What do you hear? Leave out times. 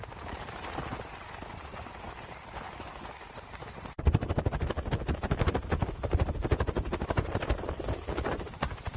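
Road and wind noise from a moving vehicle.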